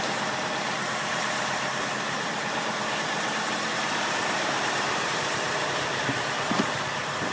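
An engine running steadily. A few light knocks near the end come from screwdrivers working at the bung of a plastic drum.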